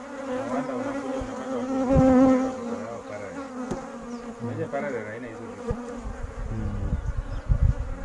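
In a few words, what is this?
honeybee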